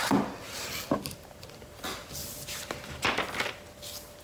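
A picture book being closed and set down flat on a tabletop: a few sharp taps and knocks of the book and hands against the table, the loudest about half a second in, with brief paper rustling between.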